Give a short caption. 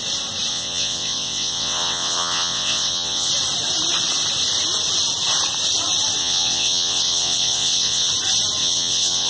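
Cicadas buzzing in a loud, continuous high-pitched chorus that swells and fades in quick pulses.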